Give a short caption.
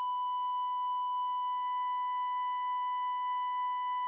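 Steady, unbroken single-pitch test tone from the Zenith Royal 51 transistor radio's speaker: the signal generator's FM modulation tone demodulated by the radio while its 10.7 MHz IF stages are being aligned.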